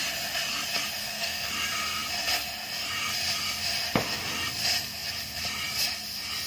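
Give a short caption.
Gas welding torch hissing steadily as its flame burns out the internal baffles of a stock Yamaha Lexi muffler.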